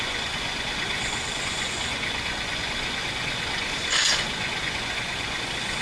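Kioti CK3510 compact tractor's diesel engine running steadily, driving a hydraulic forestry crane as it lowers a log in its grapple onto a log trailer. A short sharp burst of noise cuts in once, a little past halfway.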